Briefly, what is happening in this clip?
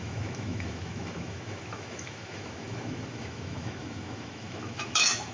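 Battered eggplant slices (begunis) sizzling and crackling in hot oil in a kadai.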